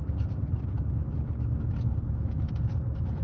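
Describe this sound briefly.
Steady low rumble of engine and road noise inside a moving car's cabin, with a few faint clicks.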